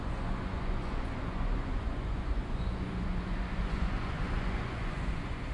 homeless people with shopping carts and pigeons in a small alley in the early afternoon
soundmap international
social ambiences/ listen to the people - in & outdoor nearfield recordings